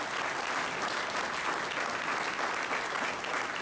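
Audience applauding loudly, a dense wash of many hands clapping without a break.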